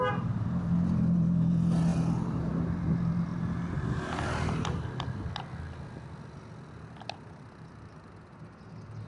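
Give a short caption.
Road traffic on a city street, with cars passing and wind rumbling on the microphone of a moving bicycle.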